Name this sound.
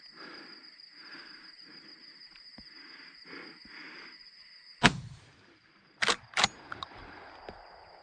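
shotgun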